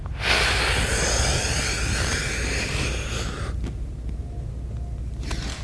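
A man's long, breathy exhale, lasting about three seconds, as he lowers himself into a stretch.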